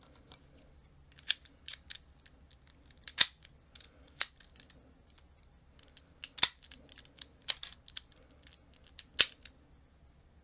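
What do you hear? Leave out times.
American Lock 1100 series padlock being reassembled by hand: small metallic clicks and clinks of its parts and shackle being fitted into the lock body.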